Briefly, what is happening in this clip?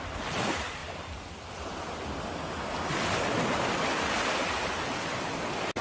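Ocean surf.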